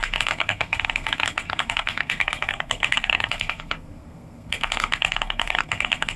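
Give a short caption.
Fast continuous typing on a QK65 custom mechanical keyboard with Gateron Box Ink Black linear switches lubed with Krytox 205g0, GMK keycaps and an aluminium plate. A dense stream of keystrokes is broken by four brief pauses.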